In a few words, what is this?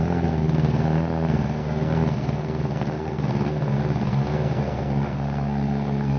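motorcycle engine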